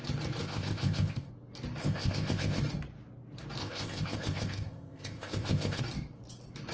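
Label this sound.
sewing machine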